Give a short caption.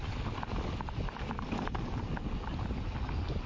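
Wind rushing over the microphone with a heavy low rumble, and an electric mountain bike's tyres and frame clattering over rough dirt trail at speed in many small knocks.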